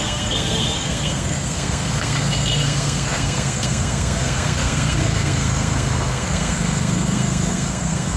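Low rumble of road traffic, swelling about halfway through, with a few faint high chirps near the start.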